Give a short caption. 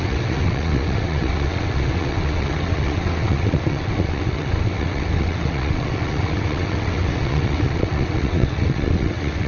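Volvo EC350DL crawler excavator's diesel engine running steadily at idle, a low even rumble.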